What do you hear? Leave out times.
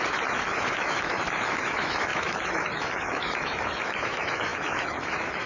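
Audience applauding.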